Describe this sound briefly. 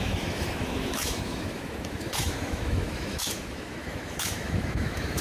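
Honor guards' boot heels striking the pavement in a slow ceremonial march.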